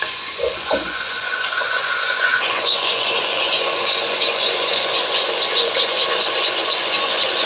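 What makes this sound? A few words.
frying food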